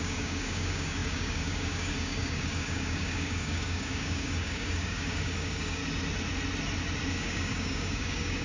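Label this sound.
turbine engine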